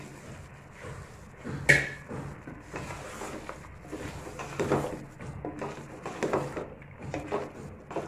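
Wooden spatula stirring chicken pieces through thick masala in a metal pot, with uneven scraping and knocks against the pot over a low steady hum. A sharp knock about two seconds in is the loudest.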